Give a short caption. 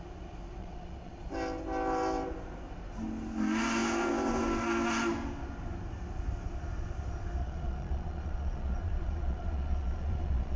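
Locomotive air horn sounding.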